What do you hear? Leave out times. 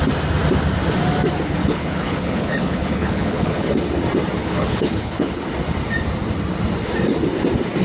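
High Speed Train (InterCity 125) pulling out: its Mark 3 coaches roll past with a steady run of wheel clicks over the rail joints, over the low drone of the Class 43 diesel power cars.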